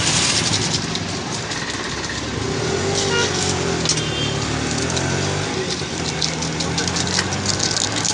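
Roadside street ambience: a steady engine hum of traffic, with a few sharp clicks and clinks.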